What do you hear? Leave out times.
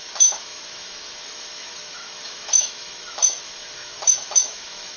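Key clicks from a Critical CX2-G2 tattoo power supply as its buttons are pressed.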